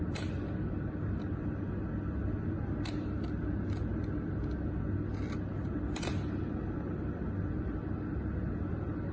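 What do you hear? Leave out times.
Steady machine hum and rumble of workshop equipment, with scattered light clicks as the welded steel workpiece is handled and knocks against the steel bench.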